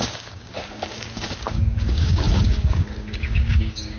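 Handling noise from a rolled diamond painting canvas being spread out and pressed flat on a table: soft rustling and crinkling with irregular low thumps. A faint steady hum comes in about a second in.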